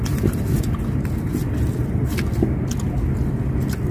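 Steady low rumble of road traffic, with faint scattered clicks and crunches of chewing and eating by hand.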